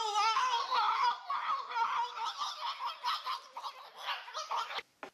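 A high-pitched squealing, giggling voice. It swoops up sharply at the start, then warbles and wavers for about five seconds and cuts off suddenly.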